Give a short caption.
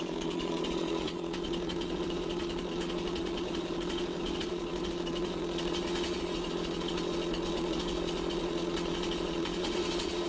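Stihl MS 260 two-stroke chainsaw engine.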